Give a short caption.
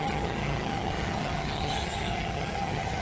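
Several racing go-karts' engines running around the track, their pitch rising and falling as they accelerate, lift off for corners and pass by.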